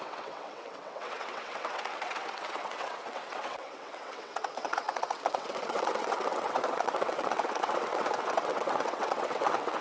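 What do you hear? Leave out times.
Model trains running on metal track, with a rapid clicking of wheels over the rail joints over a steady running noise.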